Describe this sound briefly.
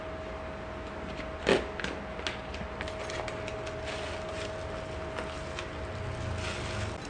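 Mechanical wind-up kitchen timer: scattered clicks and ticking as the dial is handled and turned.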